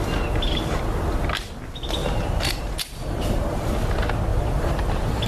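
Three sharp pistol shots from elsewhere on the range: one about a second in, then two close together about a second later. Short, high bird chirps sound over the open-air background.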